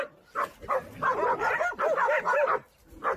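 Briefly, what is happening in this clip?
Three-month-old Dansung-gae hunting-dog puppy barking at a wild boar: high, yapping barks in fast runs, broken by short pauses, with growling.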